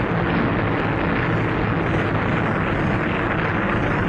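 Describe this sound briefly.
Piston-engined propeller aircraft engines running, a loud steady drone with no letup.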